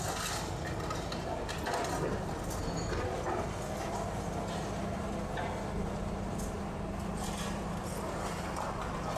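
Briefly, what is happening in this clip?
Long-reach demolition excavator's diesel engine running with a steady low hum while its hydraulic crusher breaks up the concrete building.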